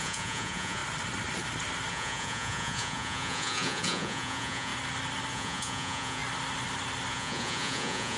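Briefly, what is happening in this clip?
Tanikaya Megatron HT88 tracked combine harvester's engine running steadily as the machine drives down steel loading ramps and onto the road, with a few knocks along the way.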